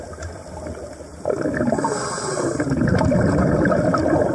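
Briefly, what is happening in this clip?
Scuba diver's regulator breathing underwater: exhaled bubbles gurgling in long bursts with quieter gaps between.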